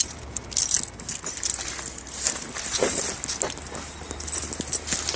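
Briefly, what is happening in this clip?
Keys jangling and gear being handled.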